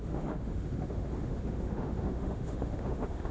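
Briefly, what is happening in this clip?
Wind buffeting the microphone of a moving motorcycle, crackling and gusty, with the motorcycle's engine and road noise as a steady low drone underneath.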